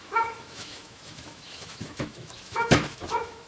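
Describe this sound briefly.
Dough being divided and handled by hand on a wooden table, with a plastic dough scraper: a string of soft knocks, taps and rubs.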